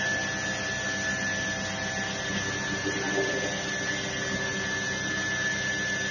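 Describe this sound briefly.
CNC stone-carving router spindle running with a steady high-pitched whine as its thin carving bit cuts a relief into a white stone panel.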